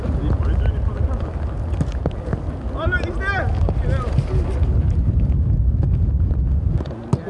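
Wind buffeting the microphone, a heavy low rumble that drops away about six and a half seconds in, under scattered voices of players on the pitch, with a raised call about two and a half seconds in. A few sharp knocks come near the end.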